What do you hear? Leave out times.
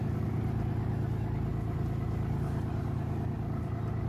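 Tour boat's engine running steadily, a constant low hum.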